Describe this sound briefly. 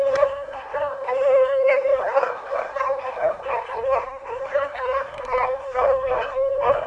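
A pack of beagles baying in full cry while running a rabbit's track, many voices overlapping.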